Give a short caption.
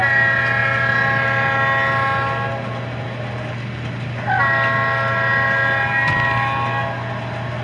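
Model diesel freight locomotive's sound system sounding its horn in the grade-crossing pattern: two long blasts, one short.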